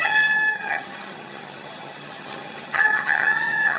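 Rooster crowing twice: the tail of one long crow, then a second crow starting about three seconds in.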